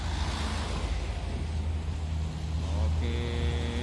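Heavy diesel coach engine running close by with a loud, steady low rumble as a Scania coach pulls past. Near the end a steady horn-like tone sounds for about a second.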